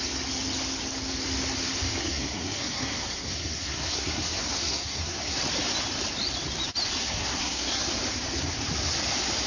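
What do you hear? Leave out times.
Small lake waves washing steadily on a stony shore, with wind noise on the microphone and a few brief, faint high bird chirps now and then.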